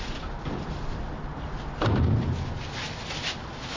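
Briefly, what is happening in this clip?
Soda cases being pulled from a delivery truck's side bay and handled: a run of clicks, knocks and clatter with several louder bumps, over a steady low hum.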